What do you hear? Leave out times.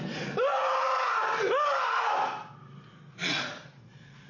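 A man groaning and gasping, out of breath.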